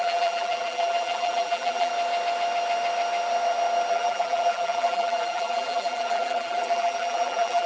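NEMA 17 stepper motor spinning the machine's two-blade gripper, which holds the wire's insulation and twists it off the end. It gives a steady, even whine with fainter higher overtones.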